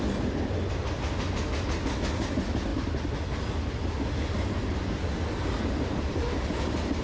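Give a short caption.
Freight cars of a long manifest train rolling past at about 36 mph: a steady, loud rumble of steel wheels on rail with clatter from the trucks and couplers.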